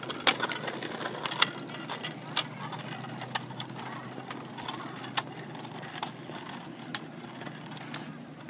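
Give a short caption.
Child's bicycle with training wheels rolling over a concrete sidewalk: a steady rumble of the small wheels.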